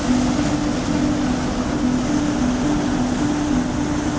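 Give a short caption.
Muddy floodwater pouring over a ledge and rushing, a loud, steady hiss, with a low tone that steps back and forth between two pitches underneath it.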